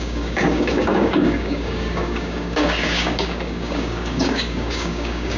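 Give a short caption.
A quick run of plastic clicks and snaps.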